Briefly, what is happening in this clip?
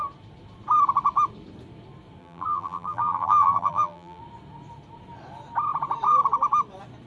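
Zebra dove (perkutut) cooing: phrases of fast, staccato coo notes at a steady pitch, repeated over and over with short pauses between them.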